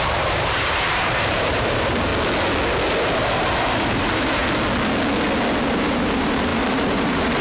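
Avro Vulcan's four Rolls-Royce Olympus jet engines roaring at take-off power as the bomber lifts off and climbs steeply. The sound is loud and steady and drives the recording close to full scale.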